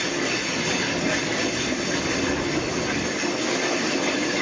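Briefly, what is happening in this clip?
Chepe (Chihuahua al Pacífico) passenger train running through a curve, heard from an open doorway of a moving car: a steady rumble and rattle of wheels on rail.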